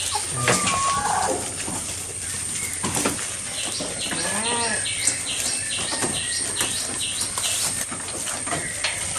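Goats tearing and chewing freshly cut grass and leaves, a steady run of crisp crunching and rustling. From about four seconds in, a high chirp repeats about twice a second over it.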